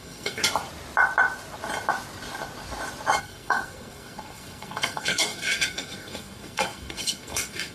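Small stainless steel bowl clinking and scraping as it is handled and greased with oil by hand. A few sharp, ringing clinks come in the first half, then a quicker run of light taps and scrapes.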